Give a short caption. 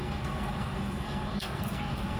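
Close-up eating of firm mango slices: scattered sharp crunches and mouth clicks from biting and chewing, over a steady low hum.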